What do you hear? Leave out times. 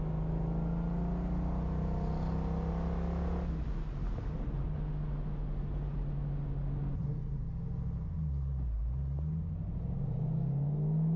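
A 1970 Plymouth Cuda's 426 Hemi V8 running on the road, heard from inside the cabin. The engine note is mostly steady.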